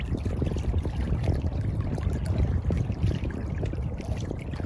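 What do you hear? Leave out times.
Small waves lapping and splashing against a boat.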